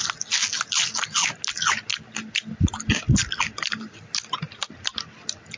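Someone biting and chewing crunchy wasabi-flavoured shrimp chips, a quick run of crisp crunches, with a few duller thumps about two and a half seconds in.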